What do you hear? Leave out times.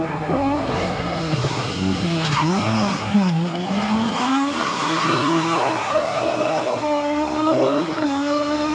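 Rally cars' engines revving hard on a hillclimb run. The pitch climbs through each gear and drops away sharply at shifts and lift-offs, several times over.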